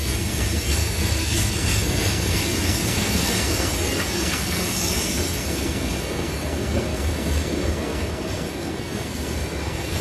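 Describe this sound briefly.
A mixed freight train's cars (boxcars, covered hoppers, a tank car and lumber flatcars) rolling steadily past close by: a continuous low rumble with rattling and the clatter of wheels over the rail.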